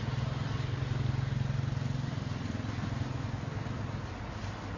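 Truck-mounted crane's diesel engine running under load, a steady low drone that is strongest for the first few seconds and then eases off a little.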